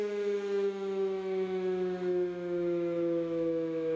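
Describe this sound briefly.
Sentry 7V8 outdoor warning siren sounded as a noon whistle test.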